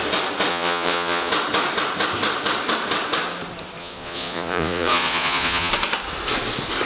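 Airsoft rifles firing rapid strings of shots: a long run of evenly spaced shots over the first few seconds, then after a short lull a faster, louder burst about five seconds in.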